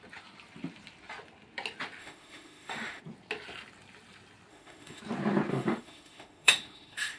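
Kitchen utensils and cookware clattering: scattered clinks and knocks, a louder, longer clatter about five and a half seconds in, then a few sharp clicks.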